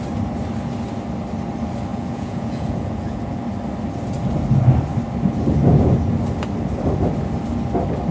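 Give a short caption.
Interior noise of a Class 345 electric train under way: a steady rumble of wheels on rail with a steady hum from the traction and onboard equipment.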